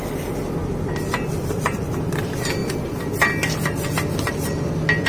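Hand scraping and brushing rust off the steel face of a wheel hub, a steady rubbing with scattered light metallic clicks and clinks as the tool knocks against the hub and studs.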